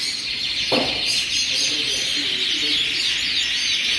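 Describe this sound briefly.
Dense chorus of many red mosaic canaries singing at once, overlapping rapid trills and chirps.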